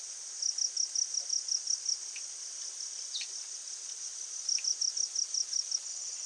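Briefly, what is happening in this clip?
Steady high-pitched pulsing chorus of insects.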